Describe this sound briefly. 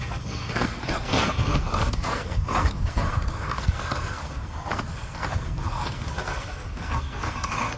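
Ice skate blades striding and scraping over outdoor pond ice in a run of repeated strokes, with a steady low rumble underneath.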